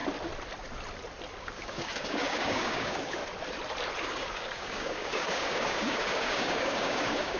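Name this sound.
ocean waves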